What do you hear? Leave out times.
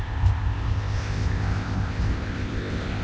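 Road traffic close by: a vehicle's low engine rumble and tyre noise.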